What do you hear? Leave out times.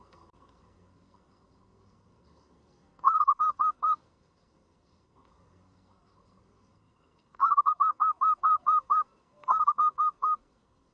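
Zebra dove (perkutut, merbuk) cooing used as a lure call to draw in wild doves: about ten short bursts of rapid, evenly spaced cooing notes with pauses between them, two of them louder and opening with a falling note.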